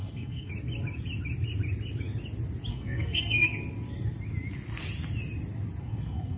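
A bird calling in a quick run of short chirps, with one louder call about three seconds in, over a steady low rumble.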